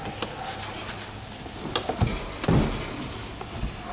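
Paper towel wiping the top edge of a van's door window glass, a faint rubbing with a few soft knocks about two seconds in, the loudest just before three seconds.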